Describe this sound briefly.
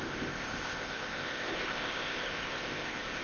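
Steady road and engine noise from a motorcade of vehicles driving past, with no sirens.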